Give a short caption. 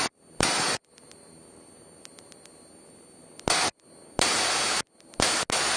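Aircraft radio static: about six short bursts of hiss that cut in and out abruptly.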